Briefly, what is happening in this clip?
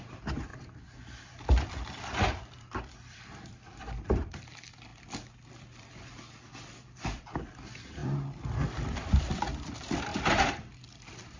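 Plastic wrapping crinkling and rustling as flat corrugated-plastic goose silhouette decoys are handled and unwrapped, with a few sharp knocks in between.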